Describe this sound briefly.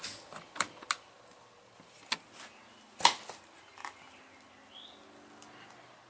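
Footsteps crunching and clicking over plaster debris and rubble on a trashed floor: irregular sharp steps and cracks.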